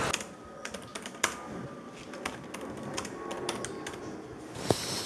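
A brief wash of canteen background noise cuts off sharply under half a second in. It gives way to typing on a computer keyboard: scattered key clicks at an uneven pace.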